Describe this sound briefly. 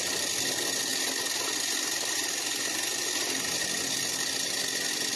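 Milling machine spindle running while a single-tooth end mill, ground down from a three-flute cutter, cuts the edge of a metal intake adaptor, fed by hand. The sound is a steady machining whine with several fixed tones.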